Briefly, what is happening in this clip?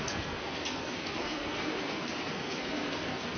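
Heavy wind-driven hurricane rain: a steady, even hiss of downpour, with a few faint ticks of drops.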